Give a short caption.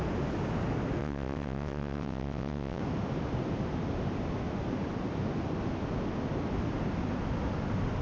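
Pacific surf washing in on a sand beach, a steady rush of noise, mixed with wind buffeting the microphone.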